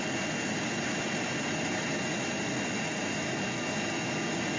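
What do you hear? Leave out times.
CNC wood router's spindle running a straight router bit through a wood door panel: a steady high whine over the hiss of the cut.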